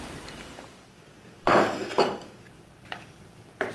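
Tableware being set down on a hard table: a sharp ceramic clink about one and a half seconds in, a second soon after, and two lighter taps near the end, each with a brief ring.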